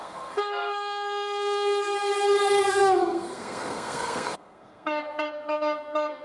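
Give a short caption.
Train horns from one train after another: quick short toots and longer held blasts, several stepping down from a higher note to a lower one, with the noise of trains running through between some of them. The horns cut in and out abruptly.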